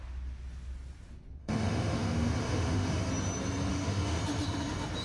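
CNC router machinery switching on about one and a half seconds in: a sudden loud, even rush of noise with a faint whine that climbs slowly in pitch as it spins up.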